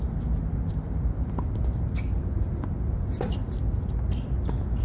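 Tennis rally on a hard court: a few faint, distant ball strikes and bounces, then one sharp pop of a racket hitting the ball about three and a half seconds in, over a steady low rumble.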